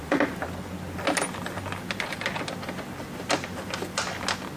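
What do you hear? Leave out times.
A scattered series of light clicks and taps, at uneven intervals, as a mud flap and its mounting hardware are handled and fitted by hand against a car's front fender.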